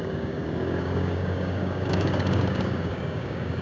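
Automatic scooter engine running at riding speed, with wind and road noise around it; it gets a little louder about two seconds in.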